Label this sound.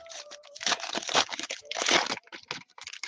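card wrapper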